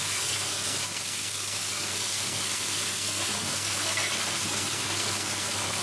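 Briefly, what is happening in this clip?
Mussel and shrimp pancake batter frying in hot oil on a wide flat griddle pan, a steady loud sizzle, with metal spatulas scraping and knocking against the pan now and then. A steady low hum runs underneath.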